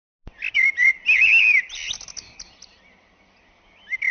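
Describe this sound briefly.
Small songbirds chirping and whistling in quick, sweeping notes.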